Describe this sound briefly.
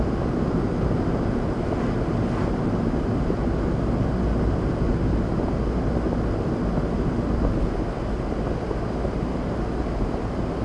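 Steady road noise of a car cruising at about 45 to 50 mph, tyre and engine noise heard from inside the cabin.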